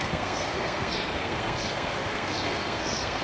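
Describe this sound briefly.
Steady rush of a flowing river.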